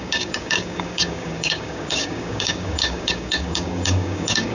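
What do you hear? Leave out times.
A metal knife stirring gouache paint in a glass bowl.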